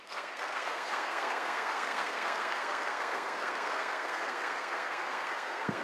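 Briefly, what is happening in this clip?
Audience clapping.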